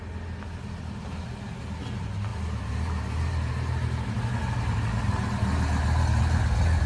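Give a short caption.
Restomod 1960s Dodge Charger V8 engines running in two clips.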